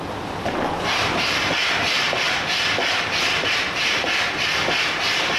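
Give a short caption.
Hand-operated floor air pump being worked in quick, steady strokes to inflate a large clear plastic bag.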